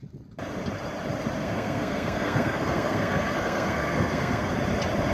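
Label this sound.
travel lift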